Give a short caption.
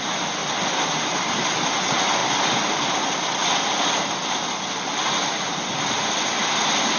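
Heavy rain pouring down in strong wind: a loud, steady hiss.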